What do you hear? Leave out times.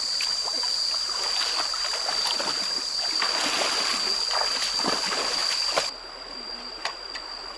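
Water splashing and churning as a person wades through a shallow, flowing stream, over the running of the stream.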